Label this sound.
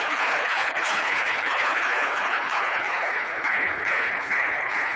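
crowd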